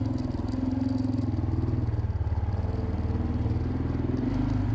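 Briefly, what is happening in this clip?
Suzuki DR650's single-cylinder four-stroke engine running as the bike is ridden at low speed.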